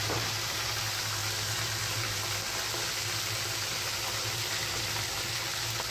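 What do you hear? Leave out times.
Green chillies and curry leaves sizzling in hot oil in a kadai.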